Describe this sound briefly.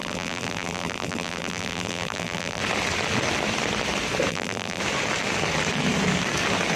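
Rain falling steadily on wet paving, an even hiss with scattered light ticks of drops.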